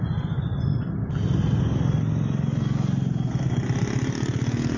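Street traffic: motor vehicle engines running close by, a steady low rumble.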